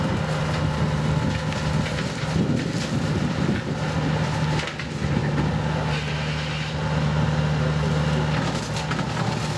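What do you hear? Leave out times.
Bobcat T300 compact track loader's diesel engine running under load while the Skid Pro skid-steer brush cutter's spinning flywheel blades shred brush and saplings. Repeated bursts of wood being chewed up sound over the steady engine hum, which sags briefly a few times as the cutter bites into heavier growth.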